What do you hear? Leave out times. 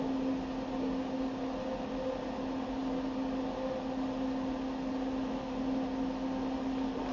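Small wire-feed welding machine humming steadily at idle between welds.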